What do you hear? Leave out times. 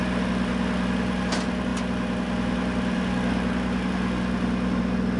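Cummins L10 straight-six diesel engine of a 1990 Champion 740A motor grader idling steadily, with a deep even drone. Three brief clicks sound over it.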